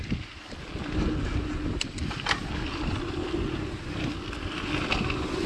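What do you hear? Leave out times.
Mountain bike descending a dirt flow trail: heavy wind noise on the microphone over tyres rolling on dirt and the bike rattling, with a few sharp knocks over bumps.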